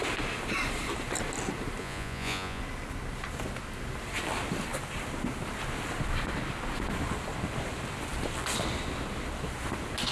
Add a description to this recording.
A walk around the "Münster" in Schwäbisch Gmünd, which is a big church.